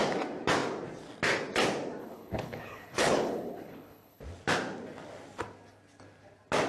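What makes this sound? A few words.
balloon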